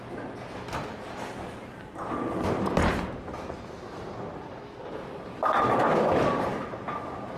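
A Storm Night Road reactive bowling ball, drilled pin up, is released and lands on the wooden lane with a single sharp thud about two and a half seconds in, then rolls down the lane. About five and a half seconds in it crashes into the pins, and the pins clatter and ring for a second or two.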